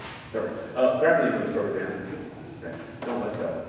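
Indistinct speech in a large hall, in short phrases with pauses between.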